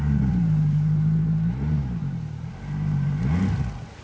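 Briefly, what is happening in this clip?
Yamaha 115 outboard motor on a speedboat towing an inflatable ride.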